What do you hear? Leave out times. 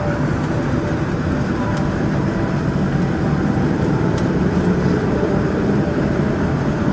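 Steady cabin noise of a jet airliner taxiing after landing: engines at idle and the hum of the cabin air system, heard from inside the cabin at an even level.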